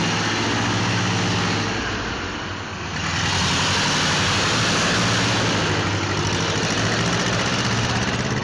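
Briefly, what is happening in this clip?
Fiat 211R 'La Piccola' tractor engine running steadily as the tractor is driven about.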